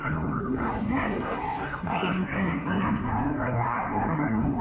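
Newborn Bernese Mountain Dog puppies squeaking and whimpering: many short, high rising-and-falling squeaks, several a second and overlapping from more than one pup.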